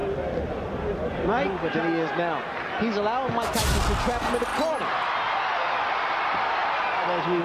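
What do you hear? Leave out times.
Boxing arena broadcast sound.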